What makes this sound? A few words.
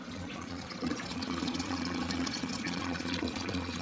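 toilet cistern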